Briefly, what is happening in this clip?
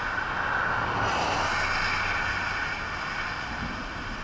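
Highway traffic passing.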